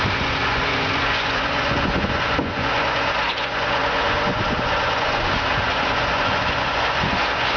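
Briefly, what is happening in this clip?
John Deere 3255 tractor's six-cylinder turbo diesel engine idling steadily, its low hum shifting slightly in pitch a couple of times.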